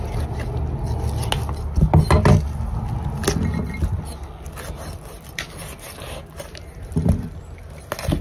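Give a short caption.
Large kitchen knife chopping a whole raw chicken on a wooden chopping block: a series of sharp knocks.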